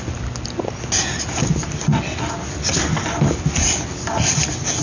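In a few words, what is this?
handling noise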